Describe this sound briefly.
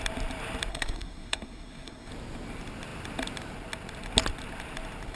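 Snowboard sliding and carving through powder snow: a faint, uneven hiss that swells and fades, with occasional small knocks.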